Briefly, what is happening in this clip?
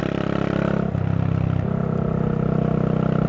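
Yamaha SR400's single-cylinder four-stroke engine, fitted with a Goods tapered cone slip-on muffler, running under way with a steady exhaust note that dips briefly and picks up again a few times.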